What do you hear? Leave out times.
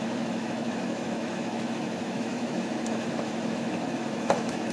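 Steady mechanical hum with a constant low tone in the room.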